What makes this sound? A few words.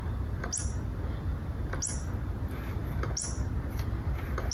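chirping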